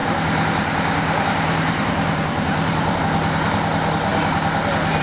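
E-ONE Hurricane aerial ladder fire truck's diesel engine idling: a steady, loud low drone with a fast even throb.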